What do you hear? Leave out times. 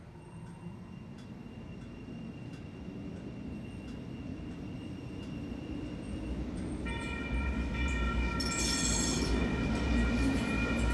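Sacramento light rail trains (Siemens-Duewag U2a and CAF S200 cars) rolling through a street grade crossing.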